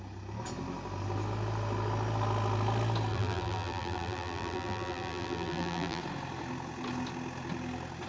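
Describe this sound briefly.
JCB 3DX backhoe loader's four-cylinder diesel engine running steadily while the backhoe digs, with a few short knocks.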